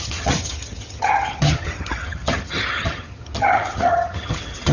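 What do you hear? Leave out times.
Yorkshire terrier giving short yaps now and then as it chases a balloon, with bursts of scuffling and crunching as its paws scrabble over gravel, and scattered light knocks.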